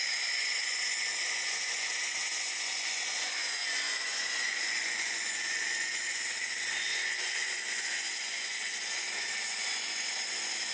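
Corded Makita trim saw (a small circular saw) running steadily as it cuts through deck boards along a curved line. Its motor pitch wavers slightly with the load and sags briefly about three and a half seconds in.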